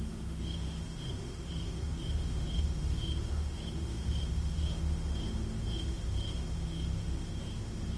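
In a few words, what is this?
cricket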